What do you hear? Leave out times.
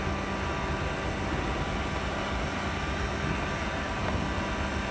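Roomba robot vacuum running, heard from a phone riding on top of it: a steady motor-and-fan whir with several constant whining tones, and a few faint ticks.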